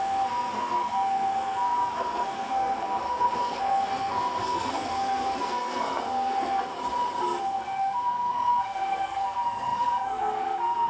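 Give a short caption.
Japanese ambulance two-tone siren, steadily alternating between a high and a low note (pee-paw), over street traffic noise.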